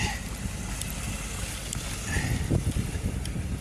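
City street noise: a steady low rumble of traffic, with wind buffeting the microphone.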